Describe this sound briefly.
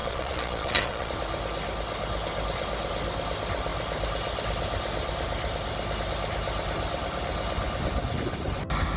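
Diesel engine of a Case IH loader tractor running steadily.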